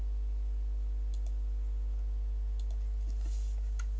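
A few faint, sharp computer mouse clicks, spread across a few seconds, over a steady low electrical hum.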